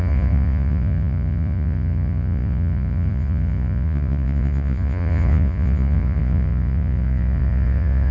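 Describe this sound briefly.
Honda Varadero XL1000V's V-twin engine running steadily while riding.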